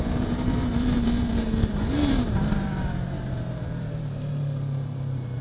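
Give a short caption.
Yamaha R3 parallel-twin engine running while riding, its note rising and falling with the throttle.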